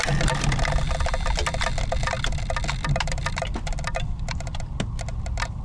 Midwinter lake ice activity - Mid winter lake ice activity
Chuncheon lake ice at Lunar New Year 2018
Chuncheon, Gangwon-do, South Korea, 16 February 2018, 15:00